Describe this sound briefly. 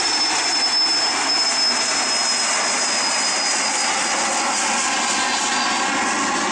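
The twin Pratt & Whitney Canada PW615F turbofans of a Cessna Citation Mustang (Citation 510) jet run with a high whine.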